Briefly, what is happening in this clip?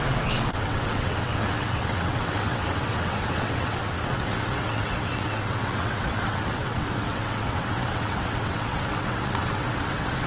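An engine runs steadily in the background.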